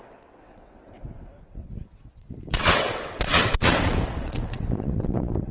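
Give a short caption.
Over-and-under shotguns fired at clays.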